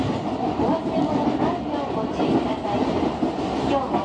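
Tobu 50000 series electric train rolling over the tracks and switches, heard from the front car: a steady running rumble with wheels clattering on the rail joints.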